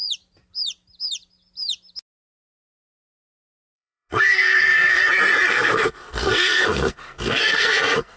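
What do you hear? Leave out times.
A run of animal sounds.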